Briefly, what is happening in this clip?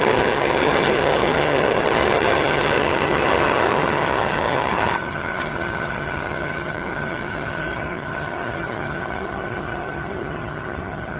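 TEP70 diesel locomotive hauling a passenger train under power: a strong low engine drone as it approaches.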